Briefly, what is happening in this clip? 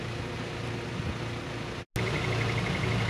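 Aichi SH15B aerial lift truck running with its hydraulic system extending the telescopic boom to full extension: a steady engine and hydraulic pump hum.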